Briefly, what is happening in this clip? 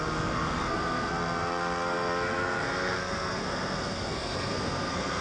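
Racing motorcycle engine heard from on board at race pace, revving up through the gears with a sudden drop in pitch at each upshift.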